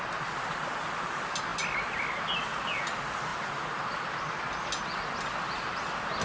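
Hot oil sizzling steadily around frying food, with a few sharp pops and crackles.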